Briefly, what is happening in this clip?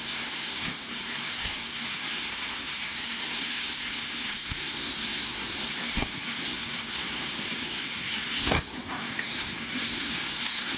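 1000 W fiber laser cutting machine cutting sheet metal: a steady hiss of assist gas at the cutting head, with a faint hum beneath.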